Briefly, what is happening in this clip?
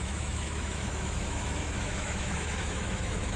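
Steady low vehicle rumble with an even hiss.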